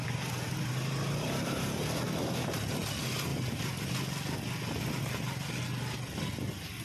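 Motorcycle engine running at a steady speed, with an even low drone.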